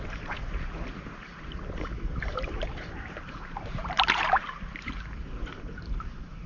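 Water lapping and wind rumble around a small boat, with scattered small knocks and a brief louder splash-like burst about four seconds in.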